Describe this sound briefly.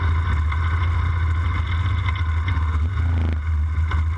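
Yamaha Raptor 700 sport quad's single-cylinder engine idling steadily.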